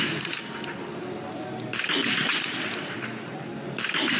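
.22 calibre biathlon rifle fired from the prone position, shots about two seconds apart, each a sharp crack followed by a short rattle of clicks.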